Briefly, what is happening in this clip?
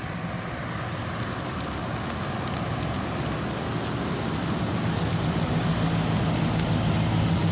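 Nissan Titan pickup's V8 engine drawing closer and louder as the truck pulls up, idling steadily.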